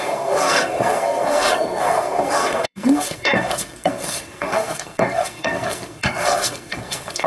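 A spoon stirring thickening custard in a pot: a steady scraping rasp for about three seconds, then, after a brief dropout, irregular clicks and knocks of the spoon against the pot.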